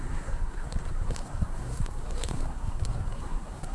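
A steady low hum and rumble with a few faint, scattered small clicks and rustles, the sort of handling noise made by a phone held close to the ground.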